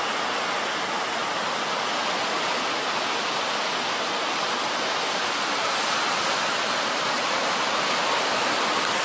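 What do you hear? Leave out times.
Steady rush of distant surf from the sea below: an even, unbroken hiss with no separate wave crashes standing out.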